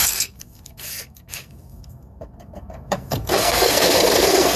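Cordless drill with a step bit running steadily, starting about three and a half seconds in. A brief rattle of handling comes at the very start.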